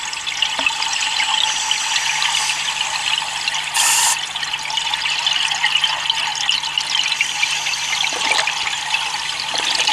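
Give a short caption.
Underwater scuba diving sound: a steady hiss of the diver's regulator breathing, with louder surges of exhaust bubbles a few times.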